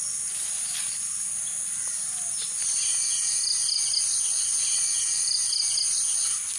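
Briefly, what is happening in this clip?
Outdoor ambience of insects droning in a steady high-pitched chorus.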